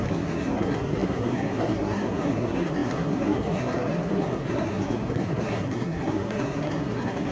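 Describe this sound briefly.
Double-stacked intermodal container cars of a freight train rolling across a steel trestle bridge: a loud, steady rumble of steel wheels on the rails and the bridge deck, unbroken throughout.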